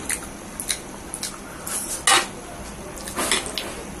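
A scattering of light clicks and clinks against a dinner plate as rice is mixed by hand for eating, with one sharper clink a little over two seconds in.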